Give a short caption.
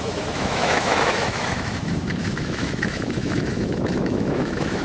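Wind rushing over the microphone of a camera carried by a moving skier, mixed with the hiss and scrape of skis on packed snow.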